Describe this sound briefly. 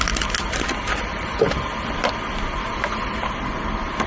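Handling of coffee-making gear: a paper coffee-bean bag crinkling, and beans and the parts of a hand coffee grinder clicking and tapping as its lid and crank are fitted. The clicks are scattered and irregular.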